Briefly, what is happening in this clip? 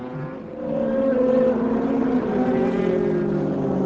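Superbike racing motorcycle engines at high revs. Their pitch slides down, dips briefly.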